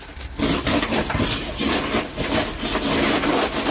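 Perlite being shaken and rubbed through a wire-mesh chip basket used as a makeshift sieve: a gritty rustling and scraping in quick strokes, starting about half a second in.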